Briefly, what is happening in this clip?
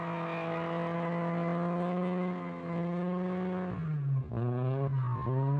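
A drift car's engine held at high revs through a slide, with tyres squealing and scrubbing under it.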